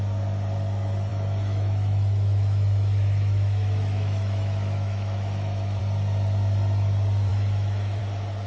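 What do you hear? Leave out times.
Tabletop chamber vacuum packing machine's vacuum pump running with a steady low hum as it draws the air out of the sealed chamber during the vacuum stage of the packing cycle.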